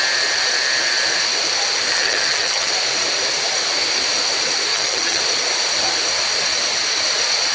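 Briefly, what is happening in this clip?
Steady rushing of a river.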